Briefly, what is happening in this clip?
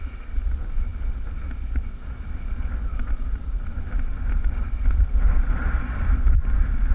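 Wind buffeting the microphone of a camera moving down a stony dirt track. Under it runs a constant rumble and rattle from the ride over the rough ground, with a few sharp knocks.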